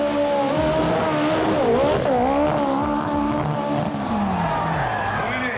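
Dirt-drag race car's engine running loud at high revs, its pitch dipping and climbing back about one and a half seconds in.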